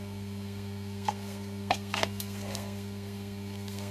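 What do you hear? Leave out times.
Steady low electrical hum with a few small, sharp clicks from handling a crochet hook and a thread-wrapped wire stem.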